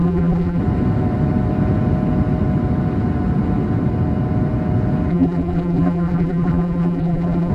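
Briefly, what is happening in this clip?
Cabin noise inside a Swiss Airbus A220-100 in flight, heard from a window seat over the wing: a steady drone from its Pratt & Whitney PW1500G geared turbofan engines and the airflow, with a few steady whining tones over a deep rumble.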